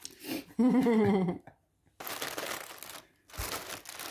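Plastic bag rustling and crinkling as packages are handled inside it, with a low knock near the end; a brief spoken word comes about a second in.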